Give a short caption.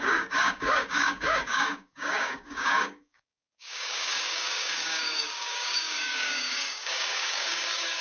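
A hand rasp filing a wooden axe handle in quick repeated strokes, in two long runs with a short pause between them.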